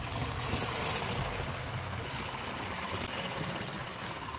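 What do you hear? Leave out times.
Vintage Tri-ang Hornby OO-gauge model locomotive running on the layout, its small electric motor and wheels on the track making a steady rapid mechanical rattle, together with the chuffing of its tender's Realistic Steam Sounds mechanism, which is driven from the tender axle so it keeps pace with the train's speed. The sound swells and fades as the train passes closer and further away.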